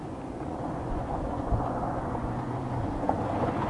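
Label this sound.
car exhaust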